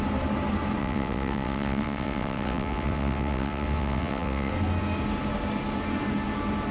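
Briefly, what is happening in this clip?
Steady low machine hum, with a few faint light ticks of a hex key working the adjustment screws of a laser tube's mirror mount.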